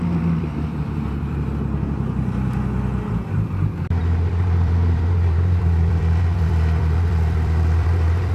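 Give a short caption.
Heavy diesel engine of earthmoving machinery running at a steady speed.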